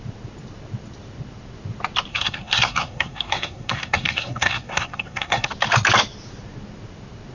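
Typing on a computer keyboard: a quick run of keystrokes starting about two seconds in and stopping after about four seconds.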